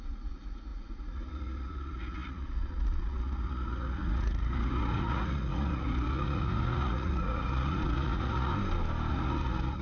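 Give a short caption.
Suzuki SV650S's 650 cc V-twin engine running under way on the road, its pitch rising and falling.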